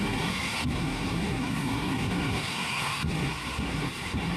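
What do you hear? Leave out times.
Jet engine of a jet-powered fire truck running, a steady high turbine whine over a heavy rush of exhaust that surges and eases, as its blast sets a car burning.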